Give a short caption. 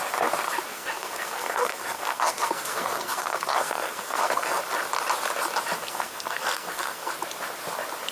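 Six-day-old husky puppies nursing: faint, irregular wet suckling and smacking clicks, with small squeaks and grunts from the pups.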